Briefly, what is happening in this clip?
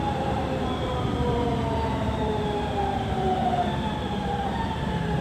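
Keikyu New 1000 series train's Siemens GTO inverter and traction motors whining over the rumble of the wheels, several tones sliding slowly down in pitch as the train brakes to a stop at a station.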